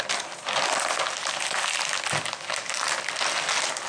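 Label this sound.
plastic bag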